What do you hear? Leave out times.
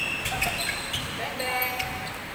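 A basketball dribbled and bouncing on a hardwood gym floor.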